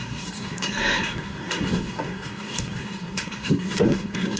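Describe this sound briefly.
Hand rivet gun being pumped on a 3/16-inch pop rivet: several sharp clicks and clunks of the handles and jaws gripping and pulling the mandrel, spread out with pauses between; the mandrel has not yet snapped.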